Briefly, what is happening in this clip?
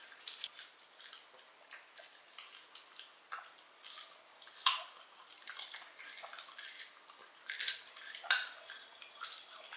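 Small Shiba Inu (mame-shiba) biting and chewing pieces of persimmon from a hand. The mouth and teeth make a run of irregular quick clicks and smacks, a few louder than the rest.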